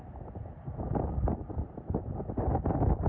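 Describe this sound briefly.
Hurricane wind and rain battering a phone's microphone: a rough, gusting rush with crackles.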